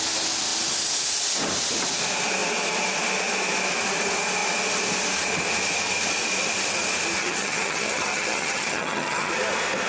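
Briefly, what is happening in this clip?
Steam locomotive hissing steadily as it lets off steam, with a few thin high tones in the hiss and no chuffing beat.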